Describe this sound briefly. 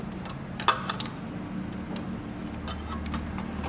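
Long-handled socket wrench loosening and turning out spark plugs, with repeated metal clicks and clinks of the tool, over a steady low hum.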